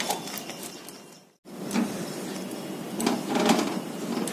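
A spatula stirring and scraping thick chushi payesh around a metal kadai, in short irregular strokes, broken by a brief dead silence about one and a half seconds in.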